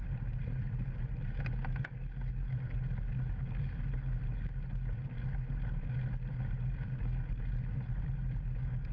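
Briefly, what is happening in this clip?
Steady rolling rumble of a mountain bike's knobby tyre on a gravel trail, picked up by a camera mounted on the bike.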